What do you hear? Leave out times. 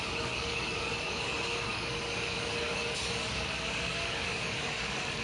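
Kawasaki M8 electric multiple-unit train pulling out under its own power, its wheels rolling on the rails and its electric drive giving off a steady whine.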